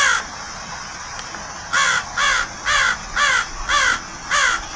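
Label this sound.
crow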